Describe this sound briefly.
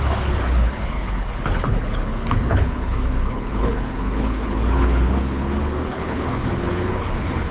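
Street traffic: a steady low rumble of passing motor vehicles.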